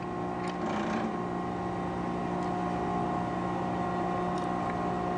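Brown & Sharpe Micromaster hydraulic surface grinder running: a steady hum with several held tones from its motors, hydraulic pump and heat-exchanger fan as the table traverses. A brief faint clatter comes about half a second in.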